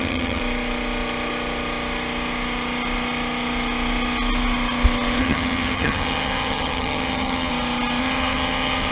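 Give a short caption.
Steady hum of a motor on a bowfishing boat, running at a constant pitch.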